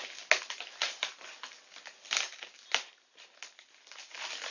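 Small scissors cutting through plastic packing tape on a cardboard box: the tape crinkles and crackles, with several sharp snips and clicks and a brief lull about three seconds in.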